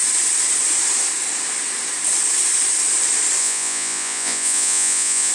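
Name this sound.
carpet extractor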